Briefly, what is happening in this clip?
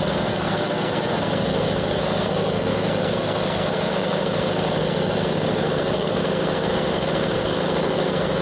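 Pedestal buffer running at constant speed: its motor hums evenly and the cloth buffing wheel spins.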